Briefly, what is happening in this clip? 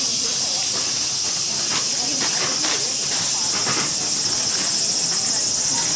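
A chorus of cicadas.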